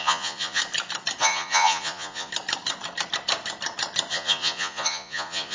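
Raw eggs being whisked by hand in a bowl. The utensil clicks against the bowl in a fast, steady rhythm of about six or seven strokes a second.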